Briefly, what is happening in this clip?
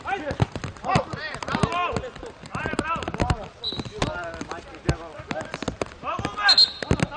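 Mini-football match sounds: a ball being kicked again and again on artificial turf, with players shouting to each other.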